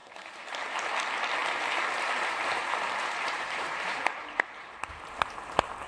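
Audience applause that swells within the first second, holds steady, and dies down about four seconds in.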